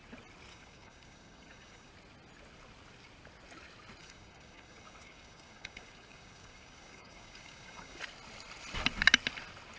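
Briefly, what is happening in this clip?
Kayak paddling: paddle blades dipping and splashing in creek water, over a steady wash of moving water.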